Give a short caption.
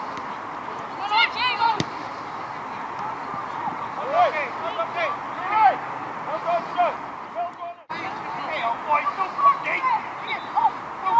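Indistinct shouts and calls of young players and spectators ringing out across an outdoor football pitch, many short separate cries over a steady open-air background.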